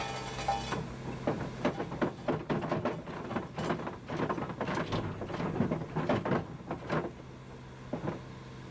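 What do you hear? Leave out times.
A steam locomotive's ashpan gear is worked by hand with a lever to dump ash and clinker, giving metal clanking and rattling. A rushing hiss opens the sound.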